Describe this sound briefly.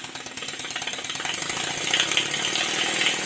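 Stuart 10H model steam engine running.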